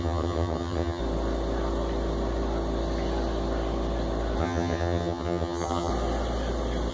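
Home oxygen concentrator running with a steady hum, a low drone under a few steady tones, with a brief louder noise about five and a half seconds in.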